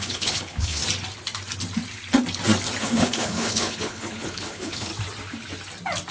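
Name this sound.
water tap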